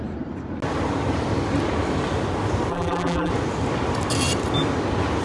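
About a second of quiet city ambience, then a steady loud rumble of a metro train running underground, with a brief high screech about four seconds in.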